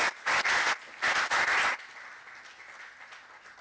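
Audience applauding in a lecture hall, loud for about two seconds and then thinning out and fading.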